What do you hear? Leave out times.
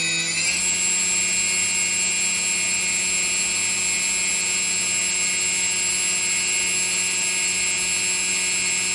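Hitachi Seiki HS500 horizontal machining center's spindle running without cutting, a steady whine of several tones together.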